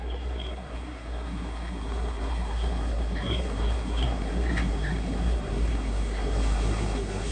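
A farm tractor driving past, its engine a steady low drone that grows louder in the second half.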